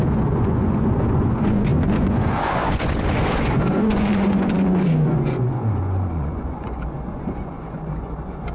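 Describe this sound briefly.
Car-cabin road and engine noise picked up by a dashcam microphone, loud and steady.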